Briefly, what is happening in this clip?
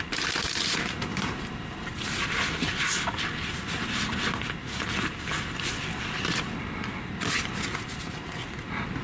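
Trading cards being handled and sorted by hand onto piles on a tabletop: intermittent papery slides, taps and rustles.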